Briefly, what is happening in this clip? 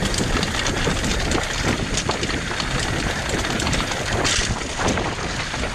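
Mountain bike riding fast down a dirt singletrack, with wind buffeting the camera microphone. Tyres run over the dirt while the bike knocks and rattles over bumps again and again.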